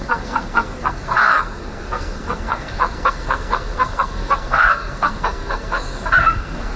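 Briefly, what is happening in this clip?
Native chicken hen cackling.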